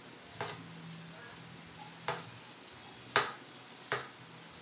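A cleaver chopping through cucumber onto a wooden cutting board: four sharp knocks at uneven intervals, the loudest about three and a half seconds in.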